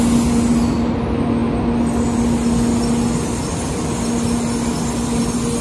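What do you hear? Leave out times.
Tokaido Shinkansen train rolling along the platform as it comes to a stop: a steady rush of wheels and air with a low hum.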